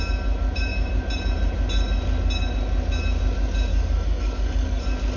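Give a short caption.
Diesel locomotive's engine running with a low, steady throb.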